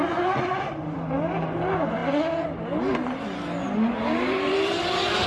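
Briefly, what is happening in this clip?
Drift cars' engines revving hard, the pitch rising and falling again and again as the throttle is worked through a tandem slide, with tires squealing on the pavement.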